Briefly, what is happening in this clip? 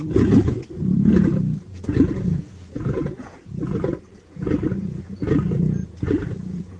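Lions growling at each other while feeding together on a buffalo calf.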